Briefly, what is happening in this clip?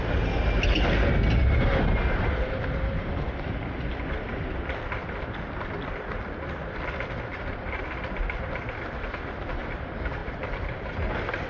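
City street traffic.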